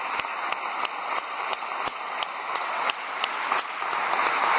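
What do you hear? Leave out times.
Audience applauding: many people clapping together.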